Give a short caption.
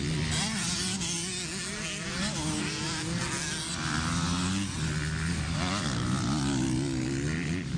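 Several motocross bikes' engines revving hard, one after another, their pitch rising and falling as they race up to a jump and take it.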